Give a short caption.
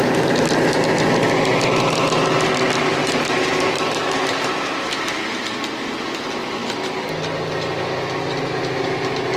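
Dapol Class 68 model locomotive's DCC sound decoder, a Coastal sound file played through an EM2 speaker, running a diesel engine sound with deep bass, along with the clatter of the model's wheels on the track.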